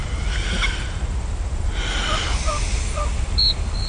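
A steady low wind rumble on the microphone, with faint distant calls and chirps. Near the end comes one short, sharp, high-pitched whistle blast, the loudest sound here, from a dog-training whistle.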